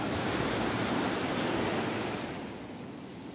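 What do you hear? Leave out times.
Small sea waves breaking and washing over a pebble beach.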